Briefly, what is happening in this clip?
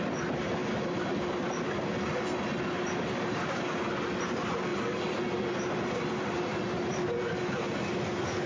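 Freight train of covered hopper cars rolling past close by: a steady rumble of steel wheels on rail with clickety-clack over the rail joints and a steady low drone under it.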